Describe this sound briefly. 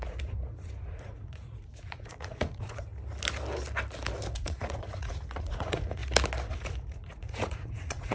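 Clear plastic binder pocket pages rustling and crinkling as they are turned by hand, in irregular crackles with small clicks.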